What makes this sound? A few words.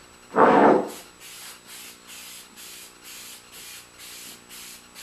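spray can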